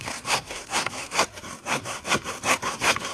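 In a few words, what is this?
hand saw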